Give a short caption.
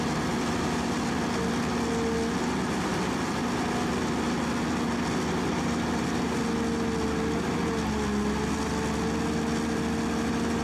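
Diesel engines of tracked excavators, a Caterpillar 320 closest, running steadily as they work, with the engine pitch stepping and sliding up and down several times as the hydraulics are loaded.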